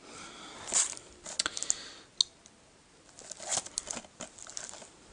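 A plastic Blu-ray case being handled: irregular crinkling and scraping of plastic with scattered sharp clicks, the sharpest about two seconds in and a cluster of them about three and a half seconds in.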